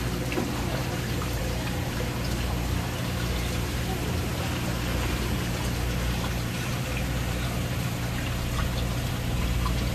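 Live fish tank's water circulation and aeration: a steady rush of running water over a low, constant pump hum.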